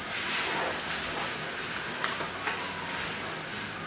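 Steady low hum and hiss of room tone, with two faint short ticks a little over two seconds in.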